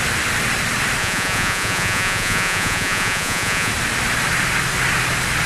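Steady hiss with the faint, even drone of the Mooney M20E's engine beneath it, in cruise.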